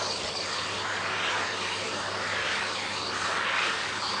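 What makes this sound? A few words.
vacuum cleaner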